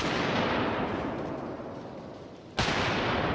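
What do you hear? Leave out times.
Big-bore Smith & Wesson magnum revolver shots, each a sharp crack trailing off in a long echo.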